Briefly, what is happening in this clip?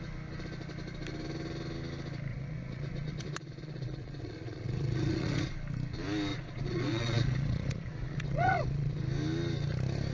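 ATV engine running under way, its pitch rising and falling again and again as the throttle is worked.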